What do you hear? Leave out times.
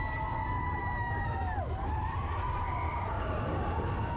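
Mine-train roller coaster running over its track with a steady low rumble and wind rushing past.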